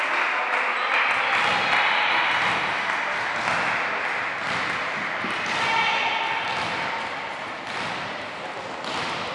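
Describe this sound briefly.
Players and spectators calling and shouting in an echoing sports hall, with a volleyball being struck and thudding at intervals throughout.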